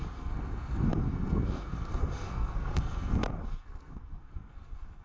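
Wind buffeting the camera's microphone on a moving bicycle: a loud, uneven low rumble that comes and goes, with a few sharp knocks, the strongest about three and a half seconds in.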